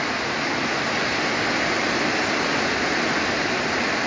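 Heavy rain pouring down steadily, a dense, even hiss with no let-up, heard from inside the house during a storm downpour.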